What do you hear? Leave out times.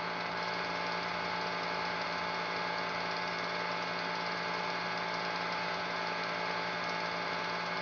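Home-movie film projector running: a steady mechanical whir with no change in pitch or loudness.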